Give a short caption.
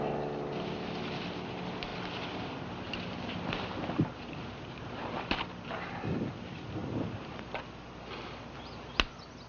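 Propeller aircraft flying over.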